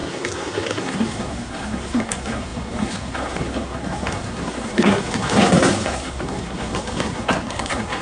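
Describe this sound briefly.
A crowd of mice scrabbling and scratching over a plastic tub and its thin plastic-sheet lid.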